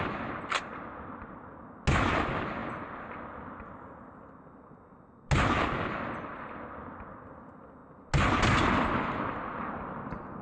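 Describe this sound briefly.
M1 Garand semi-automatic rifle firing .30-06 Springfield rounds.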